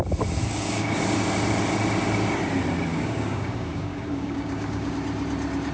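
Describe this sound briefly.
A Detroit Diesel 8V71 two-stroke V8 bus engine runs loud, its pitch falling as the revs drop back toward idle.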